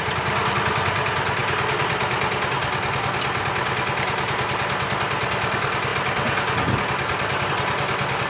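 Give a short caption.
An engine idling steadily in the background.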